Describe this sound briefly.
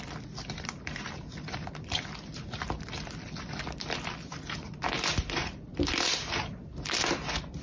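Thick slime being squeezed, stretched and poked by hand, giving irregular crackles and pops.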